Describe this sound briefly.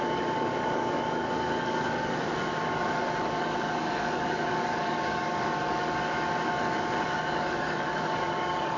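Ohmiya OC-16A centerless grinder running steadily.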